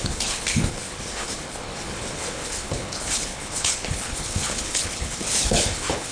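Newspaper rustling and crinkling in short, irregular scratches as a Border Collie puppy wriggles on its back on it.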